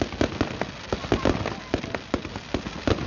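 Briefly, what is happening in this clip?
Fireworks display: a rapid, irregular barrage of bangs and crackles from bursting aerial shells.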